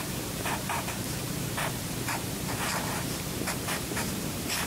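Sharpie felt-tip marker writing on paper: a faint string of short pen strokes, about two a second.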